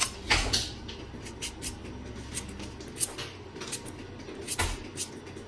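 Kitchen knife paring the skin off a raw potato in short scraping strokes, over a steady low rumble, with dull thumps about half a second in and again near the end.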